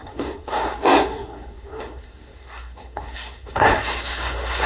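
Handling noises as a car's rear engine lid is lifted off and a foam pad is laid on the body: light knocks and rustles, with two sharper knocks about a second in and about three and a half seconds in.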